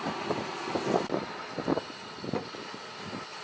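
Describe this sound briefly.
Perforated steel ladle scraping and knocking against a metal pan while stir-frying conch meat in a thick onion-tomato masala.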